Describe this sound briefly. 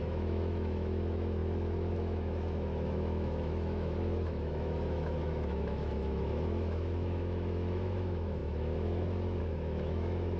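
Polaris RZR Pro XP side-by-side's twin-cylinder engine running steadily under way off-road: a continuous low drone that wavers only slightly.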